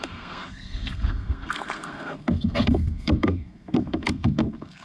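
A run of sharp, irregular splashes and knocks beside a kayak as a small northern snakehead is landed. It is sparse at first and thickest from about two seconds in.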